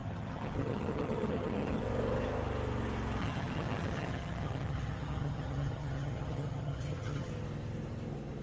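An engine running steadily with a low, loud hum.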